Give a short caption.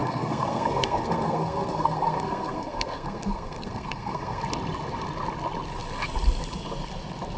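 Scuba diver's regulator breathing underwater.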